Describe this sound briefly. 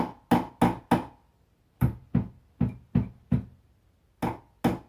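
Small hammer tapping little tacks into the side of a vanity: quick runs of three to six light strikes with short pauses between. The tacks are going in with difficulty.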